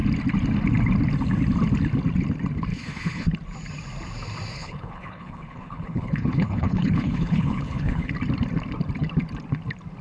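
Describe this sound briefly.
Scuba breathing through a regulator underwater. A hissing inhale alternates with a rumbling gush of exhaled bubbles, about five breaths in a slow, even rhythm.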